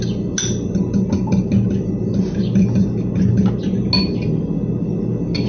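A fork beating eggs in a ceramic bowl: a quick, uneven run of metal-on-ceramic clinks, several a second.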